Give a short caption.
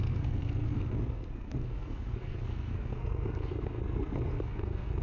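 Motorcycle riding heard through a helmet-mounted camcorder's microphone: the engines of a Honda Shadow Aero 1100 V-twin and a Suzuki DR-Z 400SM riding just ahead, under wind noise and rattle on the mic. The engine sound swells and eases several times.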